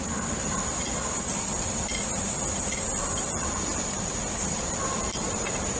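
A steady high-pitched background whine, with a few faint clicks of shell being picked off a boiled duck egg.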